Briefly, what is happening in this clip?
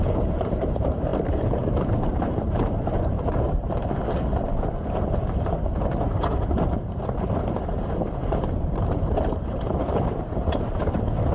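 Wind buffeting the microphone on a sailing yacht under way, a loud steady rush.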